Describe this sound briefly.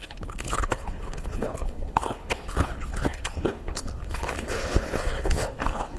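Bites into crispy deep-fried chicken cutlet and chewing, the breaded crust crunching and crackling again and again.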